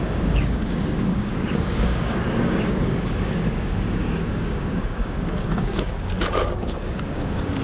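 Wind buffeting the microphone over the steady rumble of city street traffic, with a few short clicks a little past the middle.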